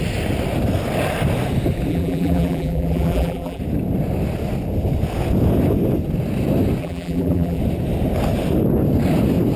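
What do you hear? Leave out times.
Wind buffeting a GoPro's microphone as a skier runs downhill.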